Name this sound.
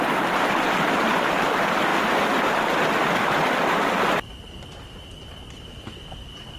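stream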